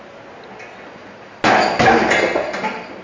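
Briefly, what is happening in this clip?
Strikes smacking a hand-held Muay Thai strike shield.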